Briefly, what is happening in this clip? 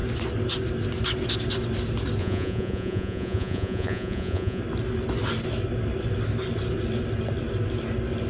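Shih Tzu puppies panting and scuffling as they mouth a plush toy: scattered small scratches and rustles over a steady low hum.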